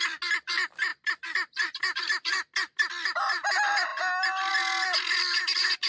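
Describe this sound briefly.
A flock of helmeted guinea fowl calling loudly in rapid, harsh repeated cackles.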